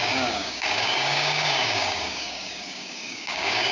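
WORKPRO random orbit sander running freely with a sanding disc on its pad, switched on with a click in short bursts. Each time it whirs up to speed, then winds down; it is started again about half a second in and once more near the end.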